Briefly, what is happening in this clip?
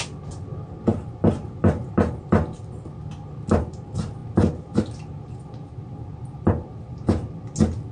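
Kitchen knife chopping on a cutting board: sharp taps in short runs of several strokes, with brief pauses between runs.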